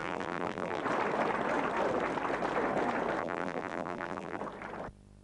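Audience applauding, a dense even clapping that tapers slightly and then cuts off abruptly about four and a half seconds in, leaving only a faint steady hum.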